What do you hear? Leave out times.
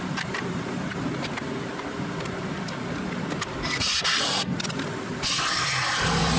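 CNC plasma torch cutting steel plate with a harsh, hissing arc.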